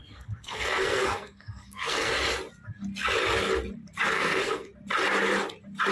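Hand-milking a desi cow into a plastic bucket: milk squirting from the teat in a regular series of about six spurts, roughly one a second, starting about half a second in.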